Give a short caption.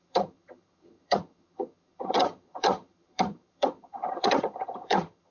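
Small magnetic balls clicking sharply as they snap together, in irregular single clicks.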